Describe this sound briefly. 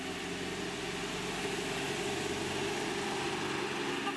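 Diesel engines of light cargo trucks pulling uphill, in cut-together passes. First a steady low drone from a truck labouring just ahead.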